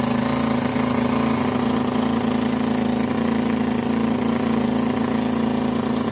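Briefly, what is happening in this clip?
Cison L4-175 miniature inline four-cylinder four-stroke model engine, converted to nitro glow fuel with a Traxxas 4033 carburetor, running at a steady speed.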